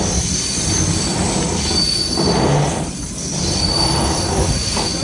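Passenger train rolling slowly along a station platform, its steel wheels squealing in several high, thin tones that come and go over the low rumble of the running gear.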